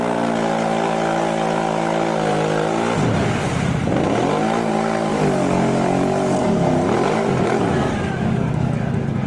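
Engine of a lifted mud ATV on oversized tyres, working hard as it churns through deep mud. It is held at high revs for about three seconds, then drops off and revs back up twice before settling lower near the end.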